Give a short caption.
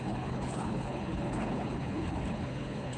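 Steady running noise of a moving train heard from inside the carriage, with a steady low hum underneath.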